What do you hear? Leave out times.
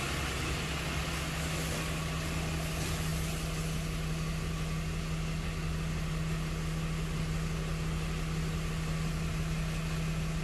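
Ram pickup truck's engine idling steadily.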